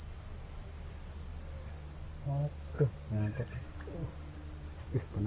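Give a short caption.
A steady, high-pitched insect chorus drones without a break, pitched in two high bands, with a few brief faint low sounds and a single click in the background.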